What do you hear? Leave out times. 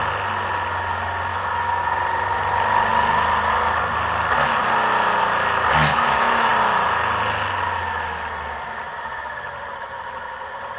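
Motorcycle engine running under a rush of wind, picked up by a camera mounted on the bike.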